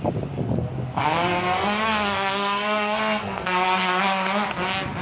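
Rally car engine running hard at high revs, much louder from about a second in, its note bending up and down with a brief break near the middle.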